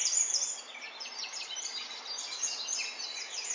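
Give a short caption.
Small songbirds chirping and trilling on and off, in quick rapid runs.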